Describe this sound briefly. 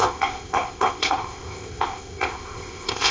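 A metal spoon scraping and clinking against a small stainless steel bowl as thick condensed milk is scraped out into a mixing bowl, giving irregular sharp clinks.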